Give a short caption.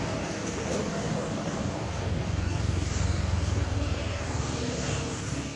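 Outdoor background noise: a steady rumble like road traffic that swells and fades several times, as if vehicles are passing, with indistinct voices in it.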